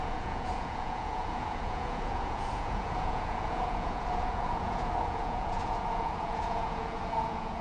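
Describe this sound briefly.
Electric multiple-unit train heard from inside the carriage, running with a steady rumble of wheels on rail.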